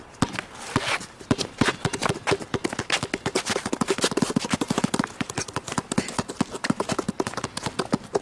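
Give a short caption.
A basketball player moving on a paved court.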